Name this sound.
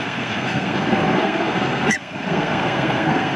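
ambient noise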